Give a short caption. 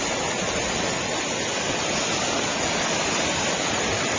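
Flowing river water rushing steadily, an even unbroken roar of water.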